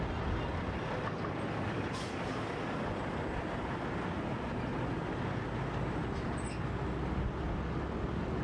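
Highway traffic with heavy container semi-trucks driving past: a steady, dense rumble of truck engines and road noise.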